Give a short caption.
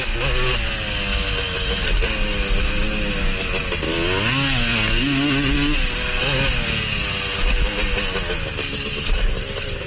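Honda TRX250R's single-cylinder two-stroke engine revving up and down hard.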